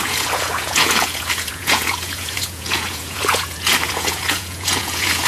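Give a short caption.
Hands digging and groping through soft wet mud and shallow muddy water, with repeated squelches, sucks and small splashes.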